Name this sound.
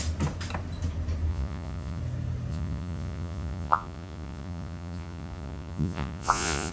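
noodle slurping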